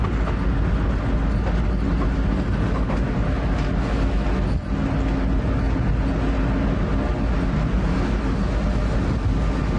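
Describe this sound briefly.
EMD GP9R diesel-electric locomotive running steadily under load, heard from inside its cab as it hauls a loaded train: a continuous low engine drone.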